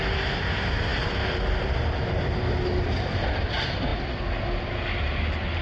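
Steady traffic noise from a nearby highway, cars passing as a continuous wash, with wind buffeting the microphone.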